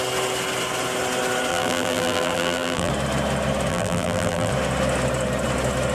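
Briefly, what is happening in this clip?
Tractor engine running under load while driving a trailed forage chopper, with the whirr of the mower and chopper cutting and blowing the crop. The engine hum is steady but changes abruptly several times.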